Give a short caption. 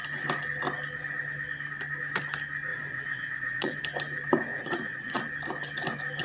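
Metal tool clicking and scraping on the knob nuts of an active speaker's control panel as they are worked loose, in irregular ticks.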